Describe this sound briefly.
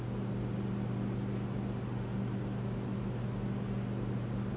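Electric shop fans running with a steady low hum.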